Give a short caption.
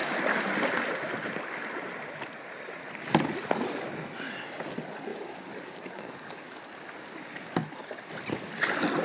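A kayak running down river flumes.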